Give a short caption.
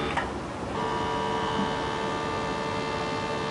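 Stepper motors of a CNC3018-type drilling machine whining as the axes are jogged.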